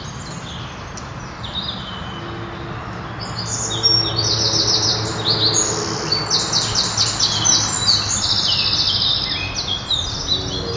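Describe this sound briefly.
Several birds chirping and trilling over a steady outdoor hiss.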